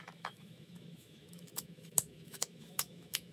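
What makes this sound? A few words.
slime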